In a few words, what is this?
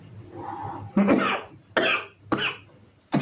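cough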